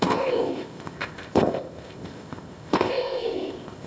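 Tennis ball struck back and forth in a baseline rally on a clay court: four sharp racket hits about 1.3 seconds apart. Every other hit is followed by the hitter's short grunt, falling in pitch.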